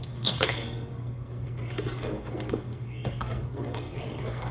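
Dry pancake mix scooped and poured from a cardboard box into a measuring cup: rustling and scraping with small irregular clicks, and a sharper knock about half a second in.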